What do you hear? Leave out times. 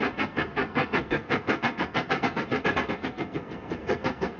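Black 5 steam locomotive chuffing.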